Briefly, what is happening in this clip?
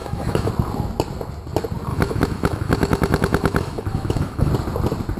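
Paintball marker firing: a few scattered single shots.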